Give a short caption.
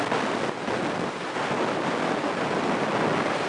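Steady rushing cabin noise of a single-engine Grumman light plane descending on approach with full flaps.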